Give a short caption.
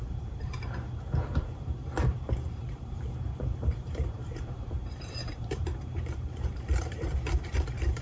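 Wire whisk beating thick clafoutis batter in a glass bowl: a rapid, irregular run of light ticks as the wires strike the glass, over a steady low hum.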